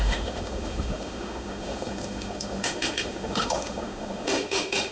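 Steel ladle clinking and scraping against an aluminium pot and a steel plate as ground coconut paste is scraped into the curry: scattered taps, then three sharp knocks in quick succession near the end, after which the sound cuts off suddenly.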